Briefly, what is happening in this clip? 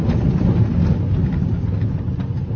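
Car driving along a dirt track, heard from inside the cabin: the engine and tyres make a steady low rumble.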